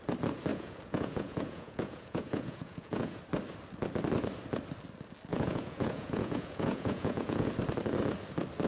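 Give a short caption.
Daytime fireworks.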